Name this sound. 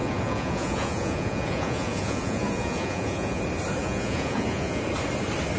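factory machinery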